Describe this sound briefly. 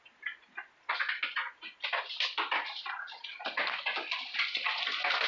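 Hailstorm.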